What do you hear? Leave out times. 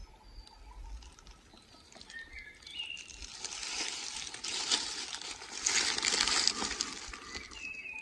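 Dry beech leaves rustling and crunching in three spells as someone moves over the leaf litter, with birds chirping in the gaps.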